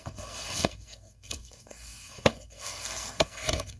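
Plastic VHS cassette and its case being handled: light scraping and rubbing with scattered sharp clicks, the loudest about two and a half seconds in.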